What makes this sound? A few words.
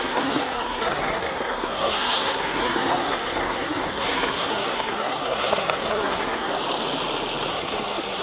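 creek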